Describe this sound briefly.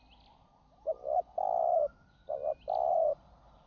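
Spotted doves cooing over and over: phrases of two to four low, hoarse coo notes with short pauses between them. Faint, short, high chirps repeat behind the coos.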